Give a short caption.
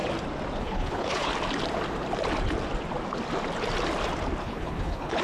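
Steady rush of flowing water, with faint voices in the background.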